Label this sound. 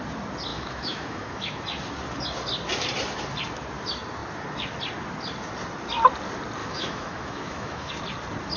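chicken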